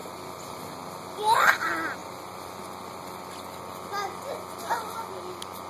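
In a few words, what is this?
child voice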